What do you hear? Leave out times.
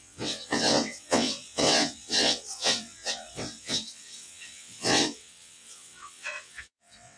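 A metal spatula scraping and knocking against a metal pan while stirring fried onions.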